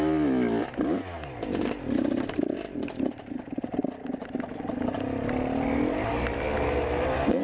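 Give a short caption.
Suzuki dirt bike engine heard from on the bike, revving up and down with the throttle as it rides a rough trail.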